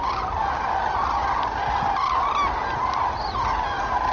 During their autumn migration northern Europe's cranes gather in hundreds of thousands at Linum to feed up before continuing their journey southwards. They are an amazing sight. Punctually, at dusk, flocks of up to 50 birds pass overhead in ever evolving formations trumpeting as they go. The Berlin/Hamburg motorway is a kilometer away and Tegel airport nearby. The weather on this evening was rainy and yellowing poplar leaves were hissing in the wind. These are the sound sources for this track, which is 3 consecutive recording edited together.